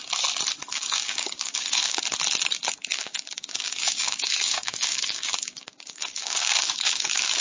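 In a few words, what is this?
plastic wrapper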